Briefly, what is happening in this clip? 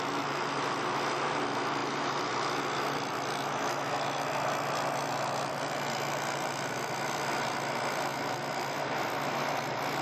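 LG QAO75CBF rotary compressor running steadily: a constant low hum under a loud, even noise.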